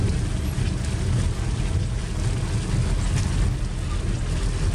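Inside a moving van on rain-soaked streets: a steady low engine and road rumble, with tyres on wet asphalt and rain on the windshield.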